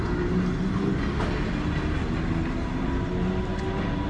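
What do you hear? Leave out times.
Hiroden's Hanover tram running past close by, with the rumble of its wheels on the rails. Its motor whine rises in pitch as it gathers speed.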